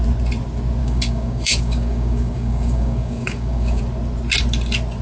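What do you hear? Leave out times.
Sparse, irregular sharp clicks of a screwdriver and hard plastic as the small screws holding a diecast truck to its plastic display base are undone, over a low steady hum.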